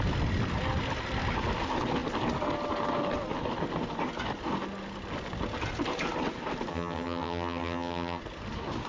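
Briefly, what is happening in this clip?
Mountain bike riding down a rough dirt trail: tyres rolling over dirt and leaves under a constant rattle and clatter of chain and frame, with many small knocks.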